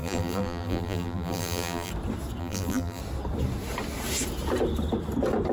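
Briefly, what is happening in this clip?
Hands handling spark plug leads around an engine bay: scattered rustling and light knocks.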